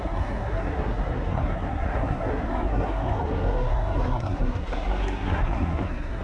Berlin: Vermessungspunkt Friedel- / Pflügerstraße - Klangvermessung Kreuzkölln ::: 12.07.2012 ::: 04:26
Berlin, Germany, July 2012